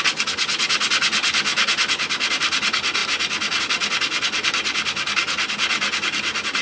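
Hand-sanding with a small piece of sandpaper on the painted sheet-metal base of a Lionel 3656 cattle corral, in quick, even back-and-forth strokes, several a second, rubbing the paint off down to bare metal so the ground connection will work. The sanding stops abruptly near the end.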